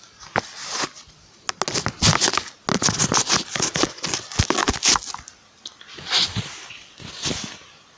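Handling noise from the recording phone as it is picked up and moved: an irregular string of knocks, clicks and rustles, followed by two softer hissing swells near the end.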